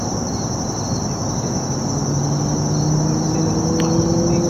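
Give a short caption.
Steady, high-pitched drone of an insect chorus over a low background rumble.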